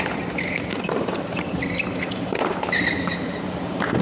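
Tennis ball struck by rackets in a rally on a hard court: a few sharp hits about a second or more apart, with short high-pitched sneaker squeaks between them.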